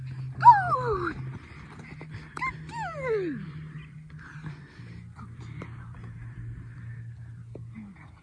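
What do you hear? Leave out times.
A small Schipperke dog and its handler's voice during an agility run: short, high-pitched yaps and calls.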